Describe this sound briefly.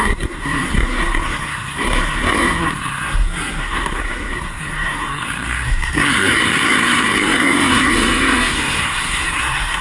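Motocross dirt bike engine heard close up from the onboard camera, revving up and backing off over and over as the rider accelerates and shifts around the track, with clatter and rushing noise from the ride.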